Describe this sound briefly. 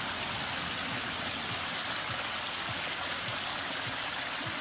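Water gushing from a concrete outfall pipe and splashing onto rocks.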